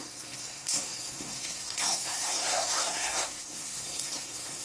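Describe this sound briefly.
Chopped onions, green chillies and curry leaves sizzling in hot oil in a kadai, with a spoon scraping and clicking against the pan as they are stirred.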